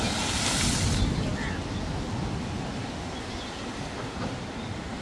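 Rough storm waves breaking against a concrete shore edge. One wave smashes into it, throwing up spray with a loud hissing splash that lasts about a second, then the surf washes on steadily over a low rumble.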